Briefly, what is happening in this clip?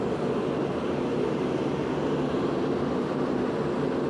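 Steady, even whooshing hum of a running shop heater, with no changes in pitch or level.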